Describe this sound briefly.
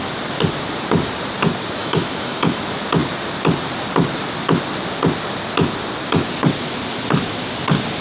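Hatchet chopping into a log.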